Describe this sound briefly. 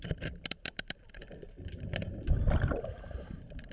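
A diver's breathing regulator underwater.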